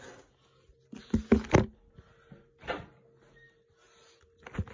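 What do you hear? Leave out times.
Mini fridge door being opened and the fridge handled: a few clunks and knocks of its door and fittings.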